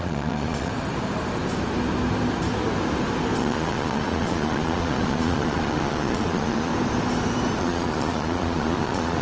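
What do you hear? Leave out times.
MTR electric train standing at the platform: a steady hum and rumble from the train and station.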